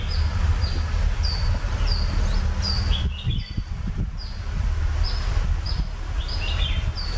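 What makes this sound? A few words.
bird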